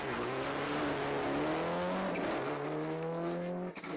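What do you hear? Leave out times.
Mitsubishi Lancer Evolution rally car's turbocharged four-cylinder engine pulling hard out of a hairpin, climbing steadily in pitch as it accelerates, with tyre noise as it turns.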